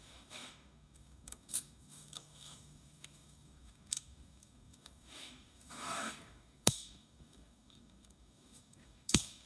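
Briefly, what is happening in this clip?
Scattered metallic clicks, clinks and scrapes of a hand tool and the Duroflex joint being worked into a control-arm end on a steel workbench. The joint is not yet fully seated.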